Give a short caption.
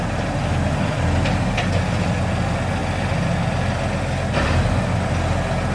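New Holland TJ375 tractor's Cummins QSX15 14.9-litre six-cylinder diesel running as the tractor drives across the yard.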